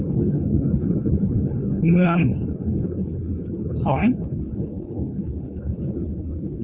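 Steady low rumble of a car driving along, heard from inside the cabin.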